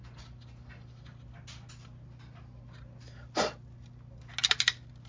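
Handling noise from a hollow plastic part being turned in the hands: a short rushing sound a bit past halfway, then a quick run of sharp clicks and rattles near the end. A steady low hum runs underneath.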